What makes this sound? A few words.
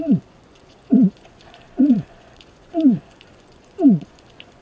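human voice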